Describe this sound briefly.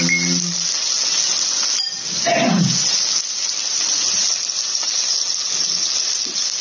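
Pork belly and thin beef slices sizzling steadily on a hot grill pan.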